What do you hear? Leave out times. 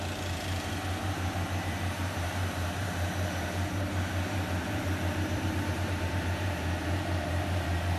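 Heavy truck diesel engine running slowly under load with a deep, steady throb, growing louder as the truck hauling a heavy multi-axle trailer draws near.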